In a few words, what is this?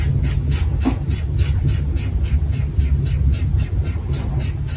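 marker pen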